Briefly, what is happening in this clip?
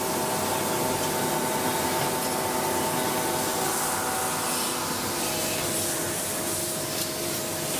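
Steady machine hum and hiss of a robotic CNC machining cell, with several steady whining tones as the Yaskawa robot arm moves.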